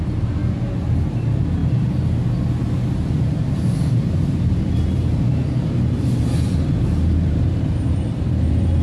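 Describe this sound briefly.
A steady low rumble with a faint constant hum, unchanging throughout, with a few faint ticks.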